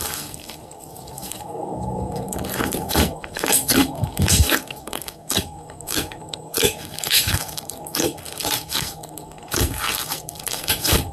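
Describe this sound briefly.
Hands squeezing and kneading a large lump of slime, trapped air popping and clicking in irregular bursts of sharp crackles.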